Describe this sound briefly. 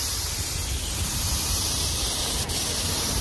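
Compressed-air paint spray gun with a gravity-feed cup hissing steadily as it sprays paint, stopping briefly several times between passes.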